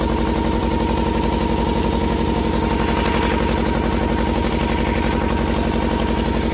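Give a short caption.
Motor boat's engine running steadily at a constant speed, with a fast, even beat.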